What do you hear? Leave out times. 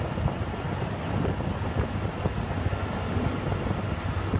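Bus engine and road noise running loud inside the bus cabin at speed.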